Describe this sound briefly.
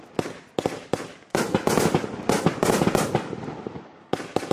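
A Riakeo JLP2304 1.2-inch 49-shot consumer fireworks cake firing.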